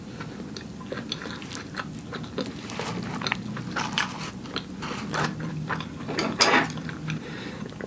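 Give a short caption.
A person chewing a mouthful of food close to the microphone: an irregular run of small, soft mouth clicks and smacks.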